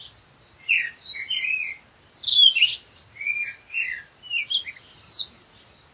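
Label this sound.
bird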